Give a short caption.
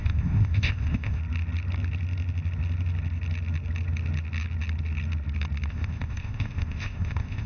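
Polaris snowmobile being ridden, its engine and track running with a loud, steady drone, heard up close on the sled.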